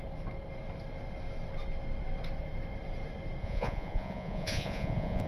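Inside a JR Biwako Line electric train: a steady low rumble of the car. About four seconds in there is a click, then a short hiss of air and an electric motor whine rising slowly in pitch as the train starts to pull away.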